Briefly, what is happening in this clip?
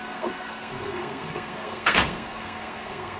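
Vector 3 3D printer at work, faint: its stepper motors give short whining tones that jump between pitches over a steady hum.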